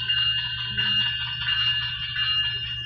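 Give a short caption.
Model diesel locomotive running toward the camera on floor track.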